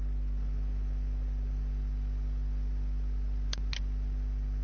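Steady electrical mains hum, with two quick clicks close together about four seconds in: a computer mouse button clicking.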